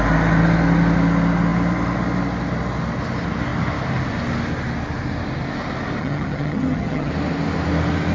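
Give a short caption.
American LaFrance fire engine responding under siren.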